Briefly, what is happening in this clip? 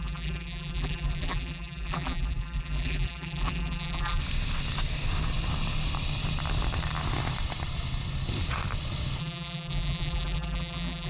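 ATV engines running as a four-wheeler churns slowly through a water-filled mud hole.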